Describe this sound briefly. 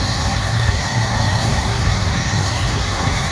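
Airbus A330-300's Rolls-Royce Trent 700 turbofans running at taxi power.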